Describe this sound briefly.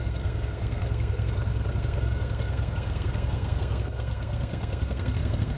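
Fishing boat's diesel engine running with a steady low drone.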